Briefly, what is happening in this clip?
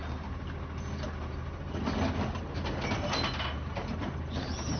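Republic Services recycling truck's diesel engine running and revving as it works its stops, with repeated knocks and clanks and short hisses of air from the brakes.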